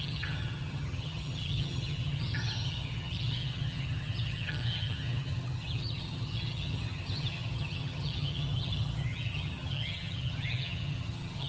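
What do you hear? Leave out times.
Several songbirds singing at once: a steady stream of short, high chirps and trills overlapping, with a low steady hum underneath.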